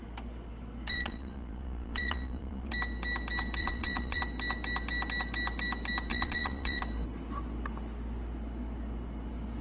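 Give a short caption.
GoWISE USA air fryer control panel beeping as its buttons are pressed.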